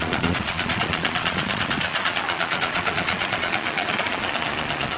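Ride-on miniature railway train passing: a small steam-style locomotive hauling open passenger cars along the track, running with a fast, even rhythmic clatter.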